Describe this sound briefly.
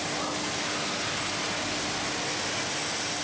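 Steady machinery din of a garment workshop.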